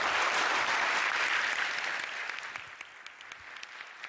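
Large audience applauding at the end of a speech. It starts at once at full strength and thins out after about two to three seconds to lighter, scattered clapping.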